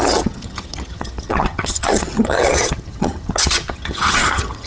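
Mouth sucking and slurping at a piece of cooked crustacean shell to draw out the meat and juice: several short, wet, hissy sucks with small clicks between them.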